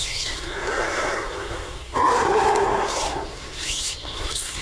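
A man breathes in and lets out a long, loud, exasperated sigh about two seconds in, fading away over a second or so.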